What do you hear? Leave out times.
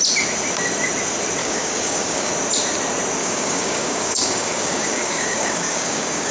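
Geoffroy's tamarins giving short, high-pitched chirps, some single and some in quick runs of two or three, over a steady high insect drone.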